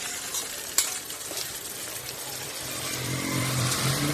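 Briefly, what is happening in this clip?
A whole fish frying in hot oil in an aluminium wok, the oil sizzling steadily around it, with a few sharp clicks of a metal knife and spatula touching the wok.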